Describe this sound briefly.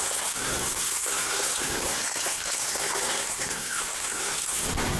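Water trickling steadily.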